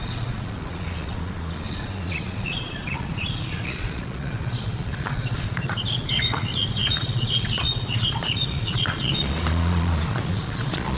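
Small birds chirping, more busily from about halfway through, over a steady low background rumble, with scattered sharp taps and clicks in the second half.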